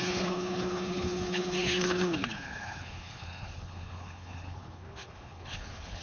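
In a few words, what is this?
RC plane motor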